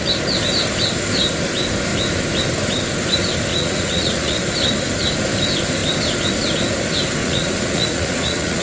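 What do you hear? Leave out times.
Rural outdoor ambience.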